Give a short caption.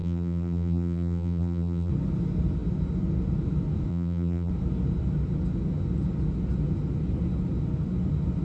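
Airbus A319 jet engines at taxi power heard from inside the cabin: a steady low rumble with a faint thin whine above it, unchanging throughout.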